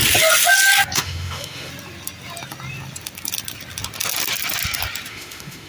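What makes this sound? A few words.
dry leaves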